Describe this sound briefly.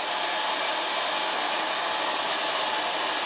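TF-1408 pet hair dryer blowing steadily into a poodle's coat: an even rush of air with a faint whine held on one pitch.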